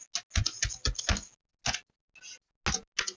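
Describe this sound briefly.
Computer keyboard typing: quick keystroke clicks in a few short bursts, with pauses between them.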